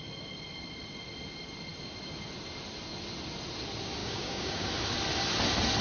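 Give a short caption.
A container freight train hauled by an electric locomotive approaches and passes at speed. Faint high steady tones come first.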